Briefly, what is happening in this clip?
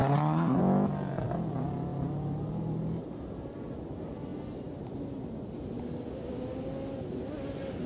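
Traxxas Slash 2WD RC truck's electric motor and drivetrain whining as it is driven hard, the pitch rising and falling with the throttle. There are two loud runs with a quieter stretch between them.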